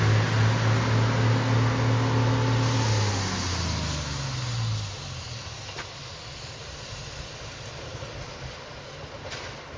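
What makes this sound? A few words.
train engine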